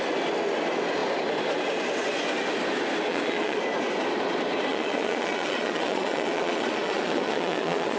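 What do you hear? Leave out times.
CSX freight train of hopper cars and gondolas rolling past close by: a steady, loud clatter of steel wheels over rail joints, with faint wheel squeal.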